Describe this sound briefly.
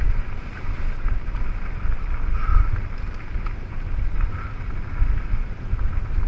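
Wind buffeting the microphone and the rattle and rumble of a mountain bike rolling fast down a rough dirt singletrack, uneven and gusting throughout.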